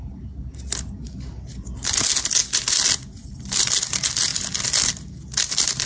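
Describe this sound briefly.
Weilong v9 Maglev 3x3 speedcube being turned by hand.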